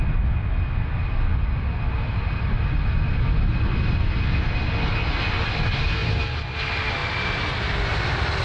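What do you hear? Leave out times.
Boeing 747-400's four turbofan engines at takeoff thrust as the airliner accelerates down the runway.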